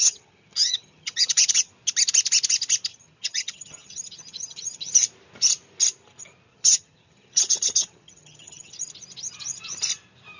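Sogon sunbird singing: quick runs of high, thin chirps and twittering trills. The runs come in bursts, a few of them lasting about a second, with short pauses between.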